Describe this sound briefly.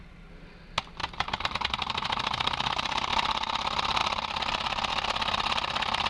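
Miniature single-cylinder vertical solenoid engine starting.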